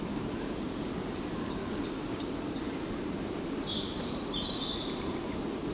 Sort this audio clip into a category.
Soundscapes > Nature